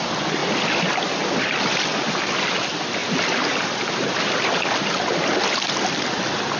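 Floodwater flowing steadily over a tennis court: an even rush of moving water, with a few brief splashes.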